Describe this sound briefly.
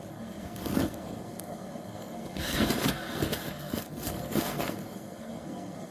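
Handling noise from a smartphone being gripped and repositioned as it records: scattered knocks and rubs against the phone's microphone.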